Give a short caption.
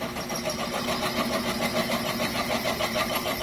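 Sherline mill's motor running steadily with a twist drill cutting into a cast linkage part, giving a fast, even chatter over the motor hum. The bit is enlarging a worn, oblong hole and is now cutting all the way around it.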